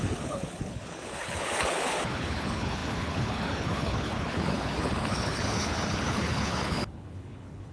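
Waves washing onto a sandy beach with wind on the microphone. About two seconds in this cuts to a steady hum of city traffic and wind. Near the end it drops abruptly to the quiet hush of a large reading room, with a few faint clicks.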